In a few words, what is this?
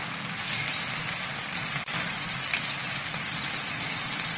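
sunbird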